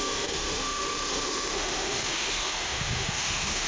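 Handheld cordless vacuum cleaner running steadily, its nozzle sucking loose chaff off a car's floor mat and leather seat.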